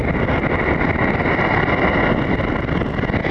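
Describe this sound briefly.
Steady wind noise on the microphone of a skier going downhill, with the skis sliding and scraping over snow.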